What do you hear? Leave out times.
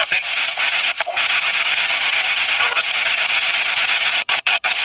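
Steady radio static hiss that cuts out briefly a few times.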